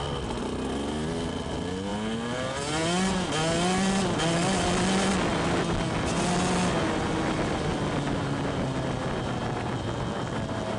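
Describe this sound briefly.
Dirt bike engine, heard from a camera mounted on the bike, revving up and dropping back again and again as the bike rides.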